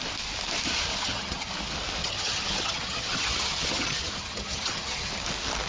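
Deer carcass being dragged through dry brush and leaf litter, with footsteps crunching and twigs snapping in quick irregular cracks.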